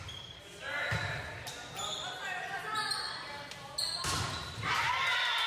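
A volleyball being struck during a rally, with sharp hits at the very start, about a second in and around four seconds in, echoing in a gym. Girls' voices shout and cheer between the hits and are loudest near the end as the point is won.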